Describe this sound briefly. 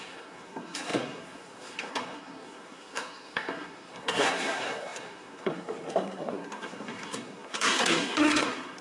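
Scattered clicks, taps and scrapes of hands fitting a new fuse into an opened microwave oven's fuse holder and handling parts on a wooden workbench.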